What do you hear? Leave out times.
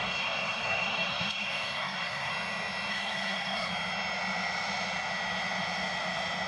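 Pilatus PC-24's twin Williams FJ44-4A turbofans running at low taxi power: a steady jet whine of several high tones over an engine rush.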